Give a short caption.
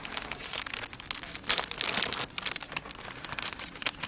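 Liquid pouring and trickling over a low steady hum.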